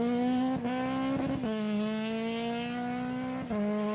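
Rally car engine running hard at high revs, its note holding high and steady, with short dips in pitch about one and a half seconds in and near the end.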